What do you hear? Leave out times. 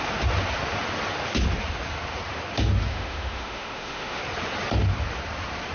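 A heavy cleaver chopping goat meat on a chopping block.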